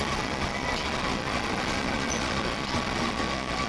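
Steady rushing background noise with faint voices and a few light clicks.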